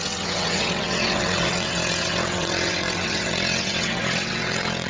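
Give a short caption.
Katinting longtail racing boat engine running flat out as the boat passes close.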